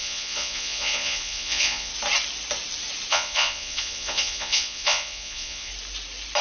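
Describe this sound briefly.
Shallots sizzling in sesame oil in an iron kadai.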